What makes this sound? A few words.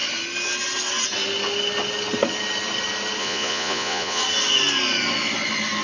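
table saw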